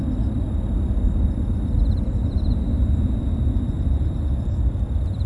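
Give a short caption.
Twin-engine jet airliner taking off.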